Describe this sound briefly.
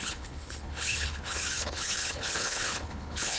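Losi 1/24 Trail Trekker RC crawler's small electric motor and gears whining in a series of short bursts of throttle, each spinning up and winding back down.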